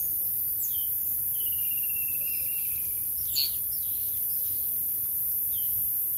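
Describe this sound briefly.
Outdoor ambience with wild birds calling.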